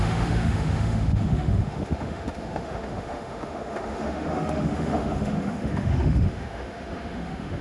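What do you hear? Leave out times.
Land Rover Defender on 35-inch mud-terrain tyres driving past.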